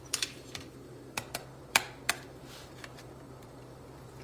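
Metal spoon tapping a raw egg's shell to crack it: a series of light, sharp taps at uneven intervals in the first two and a half seconds.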